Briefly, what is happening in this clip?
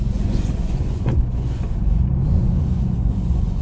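Car engine running steadily just after being started, heard from inside the cabin, with a few sharp clicks and knocks.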